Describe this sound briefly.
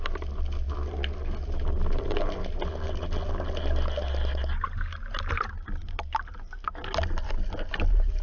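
Underwater sound picked up by a speargun-mounted camera.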